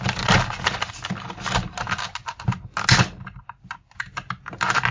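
Stiff clear plastic blister packaging crackling and clicking as it is pried open by hand, in quick irregular crackles with one sharper snap about three seconds in.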